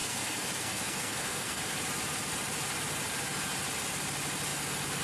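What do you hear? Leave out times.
Band sawmill running, its blade cutting through a large gmelina (white teak) log, with the steady drone of the mill's drive underneath.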